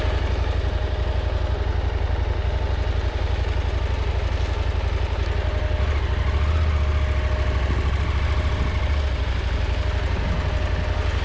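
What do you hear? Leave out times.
Motorcycle engine running at a steady pace while riding, under a steady rush of wind and road noise.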